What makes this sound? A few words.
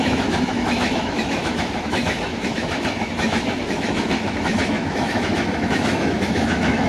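train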